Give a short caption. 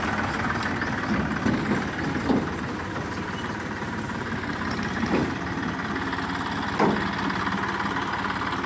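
Tractor engine running as the tractor pulls away towing a trailer, the sound fading steadily as it moves off.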